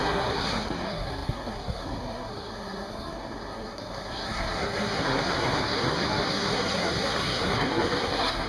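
Ocean surf breaking and whitewater churning around the legs of people standing in it. It is a steady rush of water noise that eases for a few seconds after the start and swells again from about halfway.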